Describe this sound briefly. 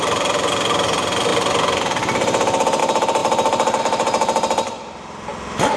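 Impact wrench hammering as it tightens the tow bar's mounting bolts. It runs in two long stretches.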